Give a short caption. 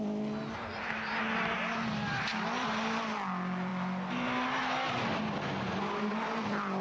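Toyota Celica GT4 ST165 rally car's turbocharged four-cylinder engine at full stage pace, its pitch rising and dropping again and again with throttle and gear changes.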